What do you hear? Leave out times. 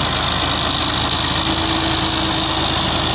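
Farm tractor's diesel engine running while the tractor is manoeuvred, its speed rising and falling several times.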